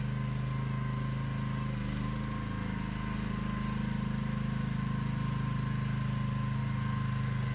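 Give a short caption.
AGT QH12R mini excavator's engine running steadily under the operator's control, with a thin steady whine above the engine note.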